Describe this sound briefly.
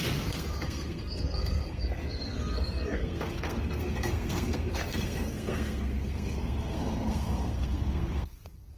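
Pickup truck running and moving slowly.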